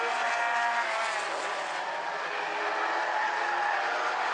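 A pack of small four-cylinder compact race cars racing together, several engines running at high revs, their pitches rising and falling against one another.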